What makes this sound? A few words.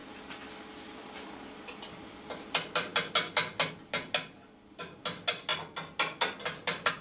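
arc welder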